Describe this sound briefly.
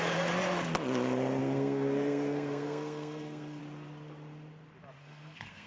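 Rally cars passing at speed in a series of separate clips: engines rev hard, rising and falling in pitch through gear changes, and one car's sound builds steadily as it approaches.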